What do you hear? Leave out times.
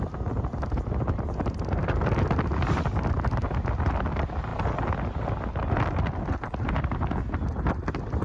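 Wind buffeting the microphone of a moving car, over a steady low rumble of road and engine noise.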